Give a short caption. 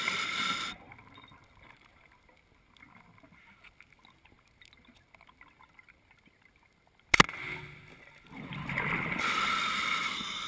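Underwater sound.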